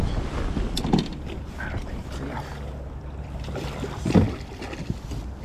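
Wind rumbling on the microphone aboard a plastic sit-on-top fishing kayak, with a couple of short knocks of gear against the hull, the louder one a little over four seconds in.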